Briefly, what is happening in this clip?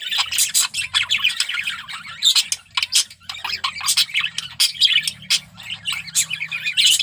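Male budgerigar warbling in breeding condition: a fast, rambling chatter of squawks, clicks and chirps.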